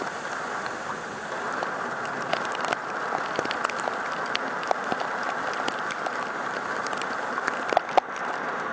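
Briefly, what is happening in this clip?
Heavy rain pouring down in a steady hiss, with many sharp ticks of single drops striking close by.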